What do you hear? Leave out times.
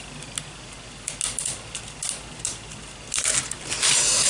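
A small plastic zip bag of drop-shaped diamond painting drills being handled, making scattered sharp crinkles and clicks.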